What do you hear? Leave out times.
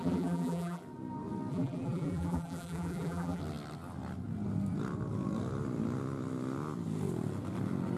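Four-stroke trail motorcycle engines revving, their pitch rising and falling again and again as the bikes race, accelerate and shift.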